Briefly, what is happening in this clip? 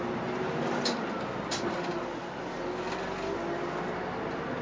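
Inside a moving route bus: the engine and drivetrain run steadily.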